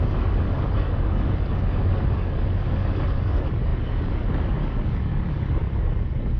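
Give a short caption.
Street traffic noise heard while riding along a road, with steady wind rumble on the microphone.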